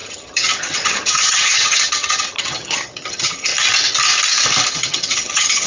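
Plastic Connect Four checkers being dropped quickly into the upright grid, making a fast, irregular clatter of light plastic clicks.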